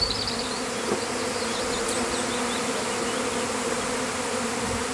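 A honeybee swarm, newly issued from its hive and settling on a tree branch, buzzing in a steady hum.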